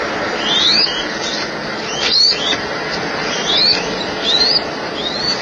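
Mourning dove chicks making faint, short, high rising 'thweet' calls, about one a second. These are their begging calls while a parent feeds them.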